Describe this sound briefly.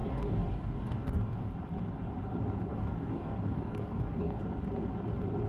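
Jet airliner cabin noise: a steady drone of engines and rushing air during final approach and landing.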